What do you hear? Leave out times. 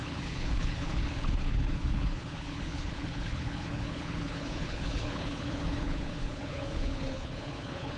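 Diesel farm machinery running steadily under load: a Claas Jaguar 940 self-propelled forage harvester chopping grass.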